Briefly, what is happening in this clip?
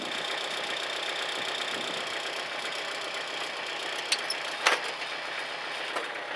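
Tractor engine running steadily while its rear-mounted rotary tiller churns shallowly through leaf mold.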